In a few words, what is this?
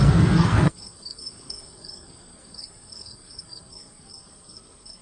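cricket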